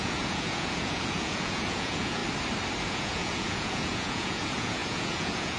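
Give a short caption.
Steady rush of water released through dam shutters raised two inches each, pouring down the concrete spillway; an even, unbroken noise with no change in level.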